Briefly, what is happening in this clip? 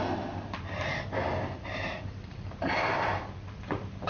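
A person's heavy breathing through the nose while moving through yoga poses: several forceful exhales.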